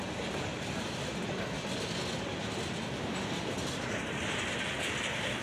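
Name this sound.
freight train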